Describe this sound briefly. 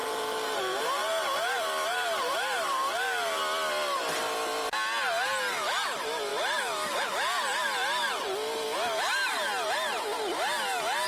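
An old front-end loader's engine running hard while it shoves a truck chassis.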